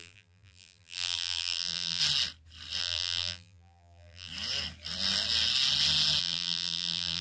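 Small electric motor and gears of a homemade toy tractor buzzing as it drives its wheels through mud, in short bursts at first, then running steadily from about halfway through.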